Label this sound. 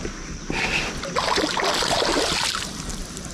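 fish splashing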